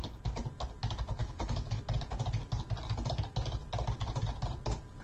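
Typing on a computer keyboard: a quick run of key presses, ending with one louder keystroke near the end.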